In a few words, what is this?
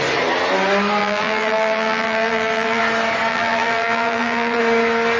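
spraying machine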